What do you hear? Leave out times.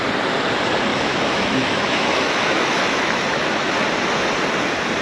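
Mountain stream flowing, a steady rush of water.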